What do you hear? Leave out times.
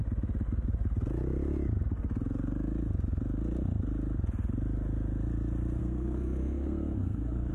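Dirt bike engine running under load, its revs dropping and climbing again over and over as the throttle is eased and opened.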